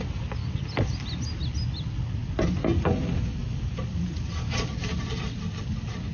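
Large metal spatula clinking against a cast-iron grill grate and a serving platter as a grilled fish fillet is lifted off: one sharp click about a second in, then a quick run of three or four about two and a half seconds in. A faint steady sizzle runs underneath.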